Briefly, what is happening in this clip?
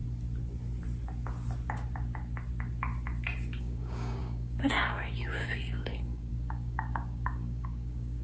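A woman whispering softly, in breathy phrases with pauses between them.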